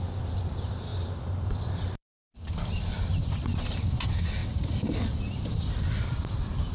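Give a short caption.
Outdoor background with a steady low hum and a few short clicks as a phone is handled and turned around.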